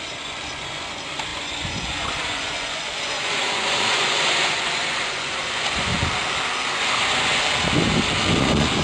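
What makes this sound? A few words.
drone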